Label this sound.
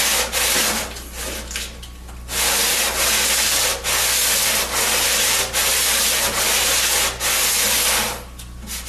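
sandpaper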